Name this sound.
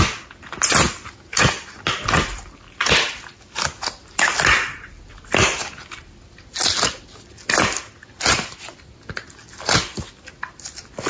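slime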